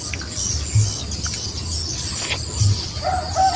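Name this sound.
rooster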